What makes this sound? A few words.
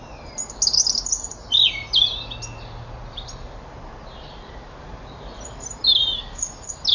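songbird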